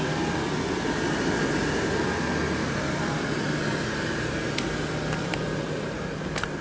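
Steady mechanical hum and whir with a low drone, broken by a few light clicks near the end.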